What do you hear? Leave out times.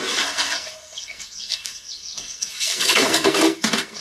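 Birds chirping steadily in the background, with a handful of louder clatters and splashes from a stainless steel pot and bowl of water being handled.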